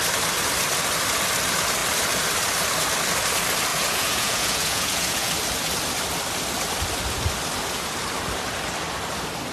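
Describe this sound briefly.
Small mountain stream babbling and splashing over rocks in a little cascade.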